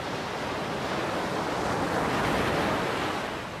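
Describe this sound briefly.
Wind gusting across the microphone.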